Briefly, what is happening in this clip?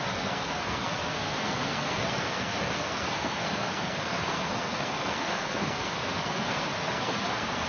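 Creek in flash flood: swollen, muddy water rushing and churning around tree trunks in a steady roar of white water.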